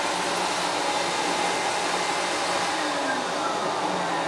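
Metro Vac Air Force Commander pet dryer running on its low speed setting, a steady rush of blown air with a constant hum. About three seconds in, faint falling tones appear over the rush.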